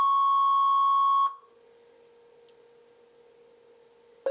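Analog voltage-controlled oscillator (a 1222 Performance VCO) sounding a steady high note near 1 kHz for about a second and a half, then cutting off, as its tuning is checked across octaves during calibration. Near the end a new steady note about an octave lower starts, with a brighter, richer tone.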